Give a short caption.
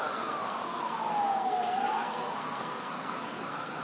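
Police escort sirens wailing. One siren rises slowly, holds.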